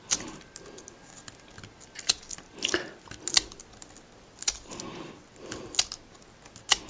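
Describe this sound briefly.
Straight-bladed hobby knife scraping and scoring the surface of a Styrodur extruded polystyrene foam strip, taking off a shallow layer in short strokes. It makes faint, irregular little scratches and clicks.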